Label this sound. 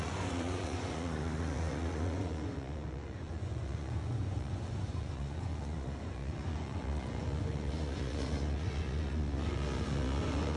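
race car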